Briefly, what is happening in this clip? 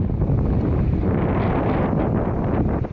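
Wind buffeting the camera microphone on an e-mountain bike riding a dry dirt singletrack: a steady rush broken by many short knocks and rattles from the tyres and bike over bumps.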